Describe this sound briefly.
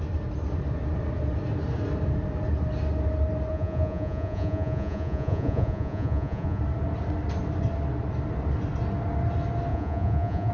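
Berlin S-Bahn class 485 electric train running, heard on board: a heavy rumble of the running gear under a motor whine that climbs slowly and steadily in pitch as the train gathers speed, with a few knocks from the wheels over rail joints.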